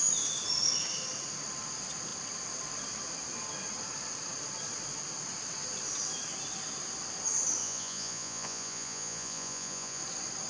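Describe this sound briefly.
Steady high-pitched insect chorus holding two constant tones.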